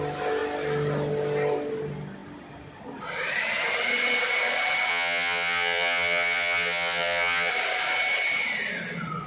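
Automatic wheelie-bin washing machine running through its cycle. First its spray jets hiss over a pulsing pump hum for a couple of seconds. Then, about three seconds in, a motor starts with a rising whine and a loud rushing hiss, holds steady, and winds down with a falling whine near the end.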